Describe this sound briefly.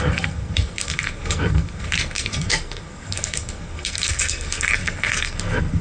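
Aluminium foil crinkling and crackling as hands press and smooth it flat over a packed hookah bowl, in quick, irregular crackles.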